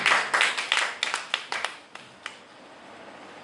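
Congregation clapping their hands in a quick rhythm, about five claps a second, which dies away after about two seconds and leaves only a faint hiss of room noise.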